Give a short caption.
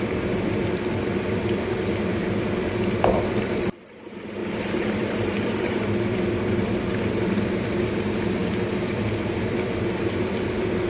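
Battered pork chops deep-frying in hot oil in a stainless steel wok: steady sizzling and bubbling.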